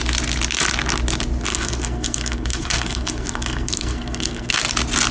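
A clear plastic cellophane sleeve and the old papers inside it crinkling and rustling as hands handle and open it: irregular crackles throughout, with louder crinkles about half a second in and again near the end.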